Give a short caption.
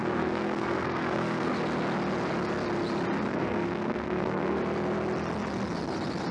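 Go-kart engine heard from the driver's seat, running continuously under throttle, its pitch rising and falling as the kart accelerates down the straights and slows for the corners.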